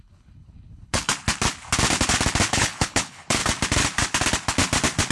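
Rapid volley of loud firecracker bangs, many to the second, starting about half a second in, pausing briefly halfway, then stopping abruptly near the end.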